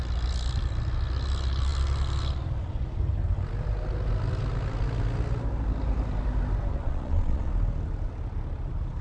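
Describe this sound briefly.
Engines of a line of tractors running as they drive past one after another, a steady low engine sound throughout.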